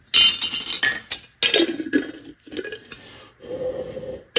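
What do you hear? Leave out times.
Metal jar lid parts (screw band and lid disc) clinking and clattering against the glass jar and the workbench in a string of irregular knocks, as the jam-jar pulsejet's lid is taken off to swap in one with a smaller hole.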